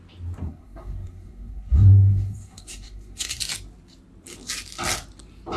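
A steel spoon scraping pulp and seeds out of a split bael fruit's hard shell, in several short scraping strokes. The loudest sound is a dull thump about two seconds in.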